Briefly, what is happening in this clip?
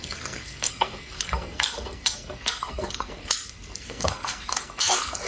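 Close-miked chewing of chicken wings, with many irregular wet clicks and smacks from the mouth and lips.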